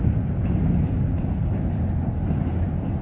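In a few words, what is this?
freight train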